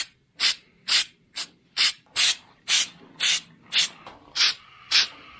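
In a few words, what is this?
spray can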